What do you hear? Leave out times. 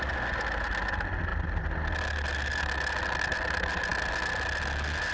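A gyroplane's engine and propeller running at low power during the landing rollout, with air rushing past the mount, heard from a camera beside the main landing-gear wheel.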